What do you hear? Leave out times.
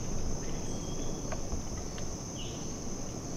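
Steady, high-pitched drone of an insect chorus, crickets or katydids, in summer woods.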